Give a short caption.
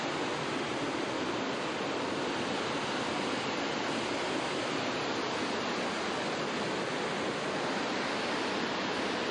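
Water rushing steadily into a canal lock chamber through the upper gates as the lock fills: an even, unbroken hiss of falling, churning water.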